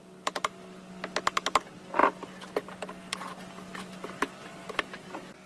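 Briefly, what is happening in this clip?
Irregular light taps and clicks, often in quick clusters of several, over a faint steady hum.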